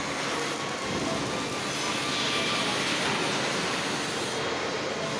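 Steady machinery din of a motorcycle-frame factory floor: a continuous even noise with faint steady tones running through it.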